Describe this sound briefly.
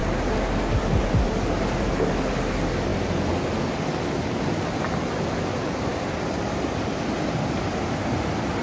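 Mountain stream rushing over boulders in shallow rapids: a steady rush of water.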